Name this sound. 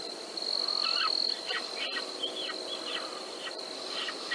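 insects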